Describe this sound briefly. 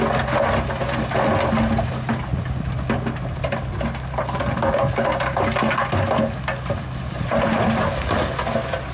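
Heavy earth-moving machinery working soil.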